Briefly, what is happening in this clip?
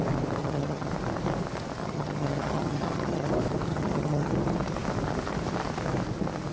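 Thunderstorm: steady rain falling, with thunder rumbling and rolling in long swells.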